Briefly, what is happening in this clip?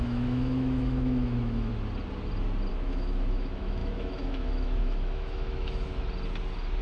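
Jeep Wrangler JL Rubicon engine running at low revs, its pitch rising and falling several times with the throttle while it crawls over rock, over a steady low rumble.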